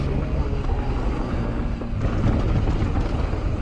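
Low wind rumble buffeting a helmet-mounted action camera's microphone as a mountain bike descends a trail, with a few faint knocks from the bike.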